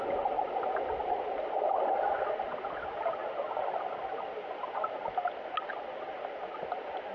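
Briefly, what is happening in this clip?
Muffled gurgling and rushing of whitewater heard from underwater, the high end cut off as the camera goes under.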